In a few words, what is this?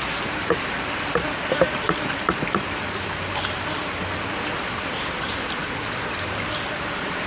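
cleaver chopping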